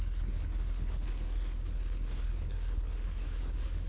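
Small fishing boat's motor running steadily under way, a continuous low drone.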